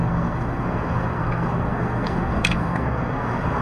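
Steady outdoor street background: a noise of traffic with a constant low hum, and a single light click about two and a half seconds in.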